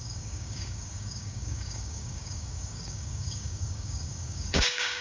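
A single shot from a Winchester Big Bore Model 70 .357 PCP air rifle a little over four seconds in: one sharp, loud report with a short tail. Before it, a faint regular chirping of insects, about two chirps a second.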